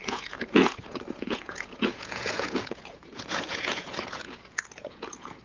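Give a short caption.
Close-miked crunching and chewing of crisp snack food.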